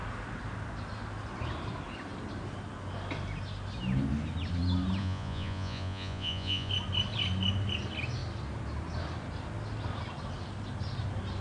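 Small birds chirping, with short high calls and a fast trill of repeated notes about five and a half to seven and a half seconds in, over a steady low hum.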